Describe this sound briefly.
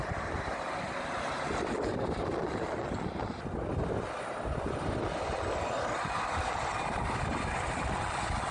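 Heavy trucks' diesel engines driving past at low speed, one after another, with wind rumbling on the microphone.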